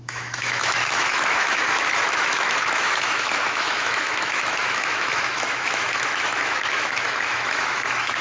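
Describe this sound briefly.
Audience applauding.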